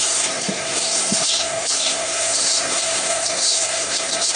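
Metal spatula scraping and stirring greens around the bottom of a kadai during stir-frying, in a series of uneven scraping strokes.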